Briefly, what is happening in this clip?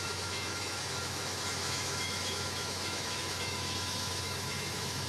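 Two Union Pacific diesel locomotives hauling a coal train pass close by at steady speed. Their engines run with a steady low hum and a thin high whine over the rumble of the wheels on the rails.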